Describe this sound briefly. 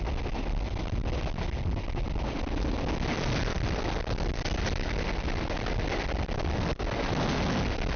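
Passenger train running at speed, heard from outside a carriage window: a steady rushing rumble with heavy wind on the microphone.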